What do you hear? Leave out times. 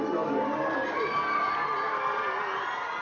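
A group of children cheering and shouting together, many voices at once, gradually fading out.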